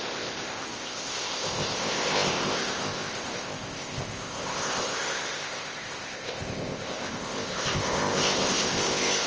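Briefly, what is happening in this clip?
Sea waves breaking and washing up a pebbly beach.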